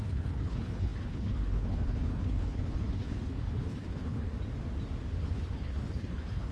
Boriso Nemcovo skveras, Žvėryno sen, Vilnius, Lietuva - Before thunderstorm
The two ponds are separated by a bridge and there are several trees nearby. The ponds are surrounded by residential houses on all sides, a street on one side and a meadow on the other. The meadow is covered with individual deciduous trees.
At the time of recording it was raining lightly, with light winds, thundering at intervals of ~1-1'30min.
Waterfowl with chicks - pochards, mallards, crows, pigeons. Occasional sounds of passing cars, people talking could be heard.
Vilniaus apskritis, Lietuva